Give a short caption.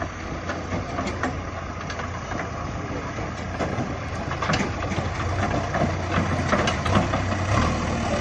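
JCB 3DX backhoe loader's diesel engine running as the machine drives across a sand pit, with frequent knocks and rattles.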